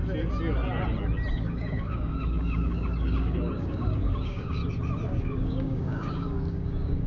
Queue For Ice Cream, Aldeburgh, Suffolk, UK - Queue
On the sea front a queue is waiting for ice cream and coffee from a small shop. The service is slow and the people wait with patience. Passers-by talk and children play. Is this a very "English" scene ? I think so.
I am experimenting again with laying the mics on the ground to make use of a "boundary effect" I have noticed before.
Recorded with a MixPre 6 II and 2 x Sennheiser MKH 8020s.
England, United Kingdom